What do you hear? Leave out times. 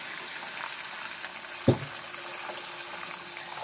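Kitchen tap water running onto cooked noodles in a mesh strainer, rinsing them.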